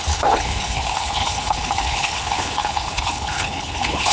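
Fish and pork sizzling steadily on a domed tabletop grill pan, with scattered light clicks of tongs and chopsticks against the pan and a sharper clink about four seconds in.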